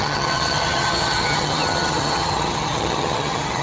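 Syma X8W quadcopter's motors and propellers giving a faint, steady high whine as it flies.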